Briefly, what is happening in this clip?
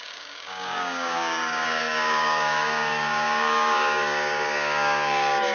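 Bauer 20V cordless angle grinder cutting through a plastic sleigh-ski skin to trim it to length.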